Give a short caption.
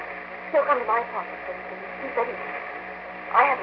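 Speech from an old radio drama recording, cut off in the treble, with a steady low hum under it.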